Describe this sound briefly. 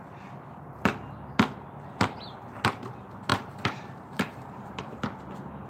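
A basketball dribbled on concrete.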